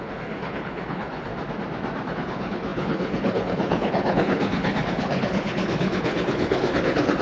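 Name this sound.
steam locomotive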